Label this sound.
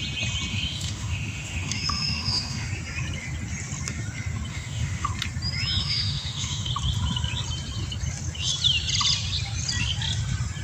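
bird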